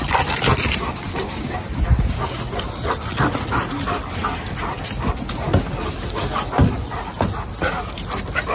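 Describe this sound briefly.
Dogs playing and chasing each other, panting.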